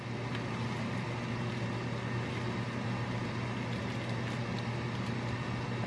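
Electric fan running steadily, a loud even whoosh with a constant low hum, switched on to clear kitchen smoke. A plastic bag of baby carrots crinkles faintly as it is handled.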